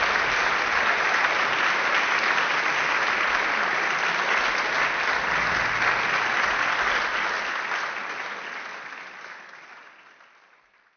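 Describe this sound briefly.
Concert audience applauding.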